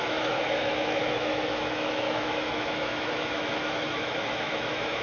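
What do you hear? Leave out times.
Handheld hair dryer running steadily, blowing on long hair wound around a round brush: a continuous rush of air with a faint steady motor tone.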